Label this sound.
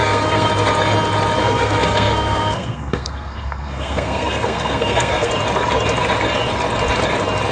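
toy washing machine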